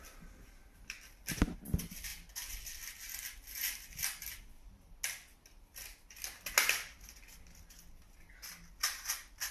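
Hands handling fishing line, a hook and small clear plastic tackle while tying a rig: scattered sharp clicks and bursts of crinkly rustling.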